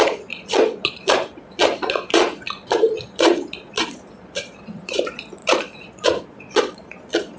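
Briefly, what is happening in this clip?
Close-up chewing: wet, smacking mouth sounds of someone eating puri dipped in chickpea curry.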